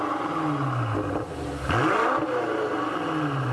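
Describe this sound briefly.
BMW X6 M Competition's twin-turbo V8 revved at standstill through a Fi valvetronic performance exhaust.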